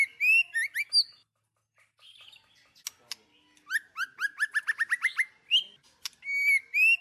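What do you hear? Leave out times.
White-rumped shama singing in phrases of rapidly varied whistled notes, broken by short gaps.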